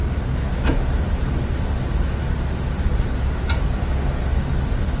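Small metal parts of a CNC gantry being fitted by hand onto an aluminium rail over T-nuts: faint ticks and two sharper clicks, one about a second in and one about three seconds later, over a steady low hum.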